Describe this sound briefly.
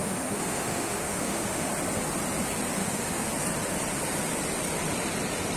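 Loud, steady rush of heavy rain and fast floodwater pouring down a street.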